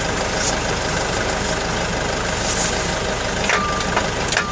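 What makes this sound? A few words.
truck engine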